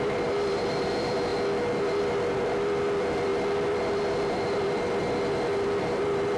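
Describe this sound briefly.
Helicopter in flight heard from inside the cabin: a steady, unchanging drone of engine and rotor noise with constant whining tones.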